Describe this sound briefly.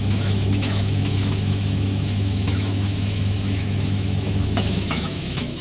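Prawns and sliced onions sizzling in hot mustard oil in an aluminium kadai, with a spatula scraping and clicking against the pan as they are stirred, over a steady low hum.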